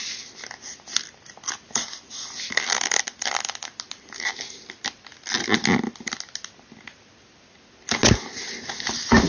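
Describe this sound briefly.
Fingers handling a perfume box sealed in stiff plastic film: faint crinkling and scratching of the wrap.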